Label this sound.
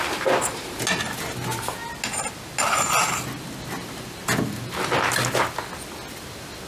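band saw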